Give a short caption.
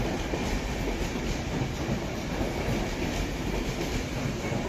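Croatian Railways class 1141 electric locomotive standing at the platform with a steady low hum.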